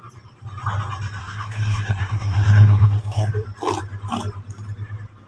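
Masking tape being pulled off its roll and pressed along the edge of a cardboard cake board: a rasping, crackling peel lasting a few seconds over a low hum, with two sharp clicks about three and a half seconds in.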